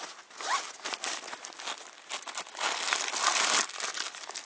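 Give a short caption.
Nylon backpacking gear rustling and crinkling in irregular bursts as a backpack is unpacked and a tent is handled.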